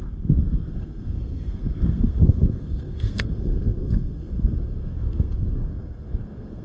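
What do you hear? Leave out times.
Wind buffeting the microphone, a low rumble that rises and falls in gusts, with a few brief faint clicks.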